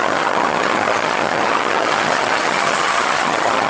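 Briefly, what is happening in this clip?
Osaka Metro 30000-series electric train running past on elevated track as it pulls out of the station, a steady noise of wheels on rails.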